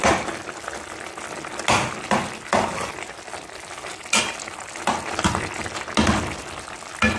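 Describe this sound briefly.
Chicken adobo in its soy-sauce broth simmering in a pan with a steady bubbling hiss, while a slotted spoon stirs the pieces and knocks sharply against the pan about a dozen times.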